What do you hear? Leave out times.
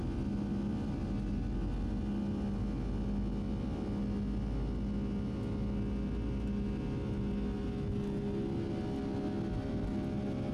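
Boeing 757-200's Pratt & Whitney turbofan engines running at full takeoff thrust during the takeoff roll, heard from the cabin over the wing: a loud, steady engine sound with several steady fan tones.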